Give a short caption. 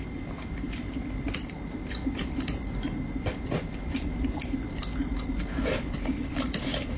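Eating sounds: chopsticks clicking against the dish and bowl while picking at spicy braised fish, and chewing of the fish, with many short sharp clicks and a few louder clusters of mouth noise.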